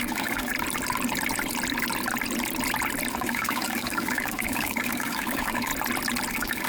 Source-Seine, France - Seine stream
The Seine river is 777,6 km long. This is here the sound of the countless streamlets which nourish the river. Here water is flowing from sedge in a thicket.